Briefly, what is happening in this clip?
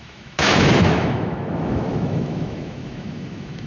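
A Tannerite target detonated by a .223 rifle shot.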